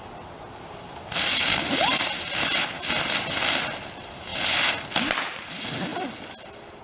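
Ground bloom spinner fireworks ignite and spin with a loud spraying hiss that sets in about one and a half seconds in and dies away near the end. Over the hiss come a sharp crack, a brief rising whistle and, later, two quick cracks close together.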